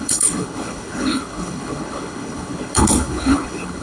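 Computer mouse clicks over near silence: a quick pair of clicks just after the start and a louder pair about three seconds in.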